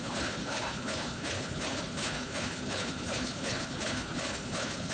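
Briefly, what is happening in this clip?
Robinette Model 3300 HSU paper tuber running: a steady machine hum and a thin steady whine.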